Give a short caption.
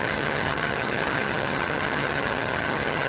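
Steady rain falling on trees and garden foliage, an even, unbroken hiss.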